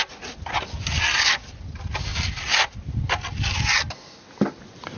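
Stainless steel smoothing float scraping wet waterproofing render onto stone, a series of rasping strokes of uneven length as the coat is spread and smoothed.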